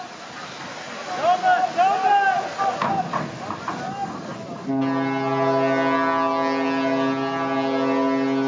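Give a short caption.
People shouting.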